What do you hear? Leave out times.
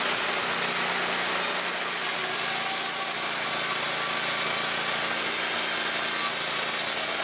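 Wood-Mizer LT15 band sawmill.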